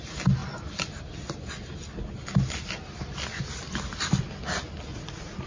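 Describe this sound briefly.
Two 19-day-old German Shepherd puppies play-wrestling on fleece bedding: soft scratching and rustling of paws and fur, with a few sharp low thumps.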